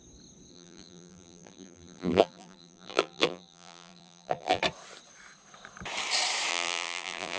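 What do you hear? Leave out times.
Insects trilling steadily on several high pitches.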